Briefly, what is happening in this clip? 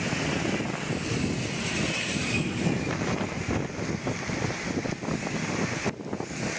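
Traffic on a rain-soaked road with wind buffeting the microphone: a rough, steady rushing noise.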